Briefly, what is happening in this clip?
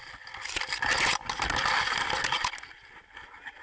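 Tall grass brushing and scraping against an action camera and a paraglider harness in irregular bursts, over a steady background hiss.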